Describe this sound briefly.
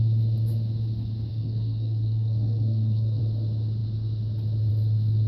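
A steady low mechanical hum, running at an even pitch throughout, from an unseen machine.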